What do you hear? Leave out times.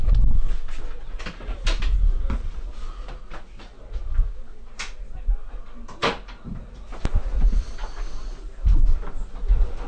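Scattered clicks and knocks of a sailing yacht's cabin doors and cupboard latches, over a low rumble.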